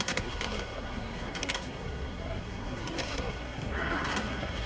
Sint-Jans-Molenbeek, Belgium - Crossing overlap
The soundscape of this "carrefour" is way more overwhelming than what its size would let imagine. Can be heard the different mode of transportation and their overlapping sounds, all of them in rythm, in pace with the beat of the crosswalk signal, itself orchestrating the all scenary.
Molenbeek-Saint-Jean, Belgium, 22 October 2016, 15:30